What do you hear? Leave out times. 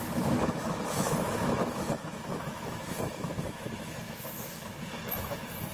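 Irish Rail train horns sounding a series of short blasts at several different pitches.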